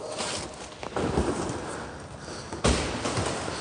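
All-weather floor mats being pulled out of a cardboard box: scraping and rustling of the mats against the cardboard, a couple of light knocks, and one sharper thump about three seconds in.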